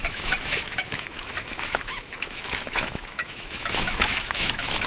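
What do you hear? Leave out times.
ICE recumbent trike rolling over a rough dirt forest track.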